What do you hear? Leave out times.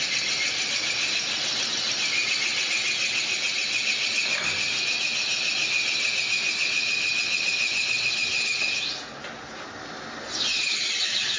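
Steady high-pitched mechanical squeal with a fast flutter, from a machine running in the shop.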